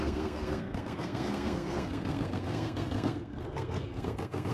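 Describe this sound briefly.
Gas-powered lawn equipment engine running steadily under load, its pitch wavering up and down as it works, with a few brief dips in level.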